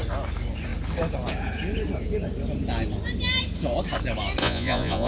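A single sharp pop about four and a half seconds in: a pitched baseball smacking into the catcher's leather mitt. Faint voices and a few short chirps sit behind it.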